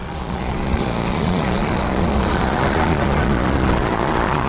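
A motor vehicle's engine running and drawing nearer, a low hum with road noise growing steadily louder.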